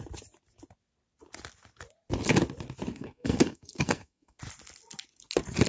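Packaging crinkling and rustling in a series of short bursts as a handful of small toys and accessories are handled and put back into it.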